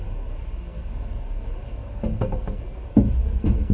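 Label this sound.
plastic pail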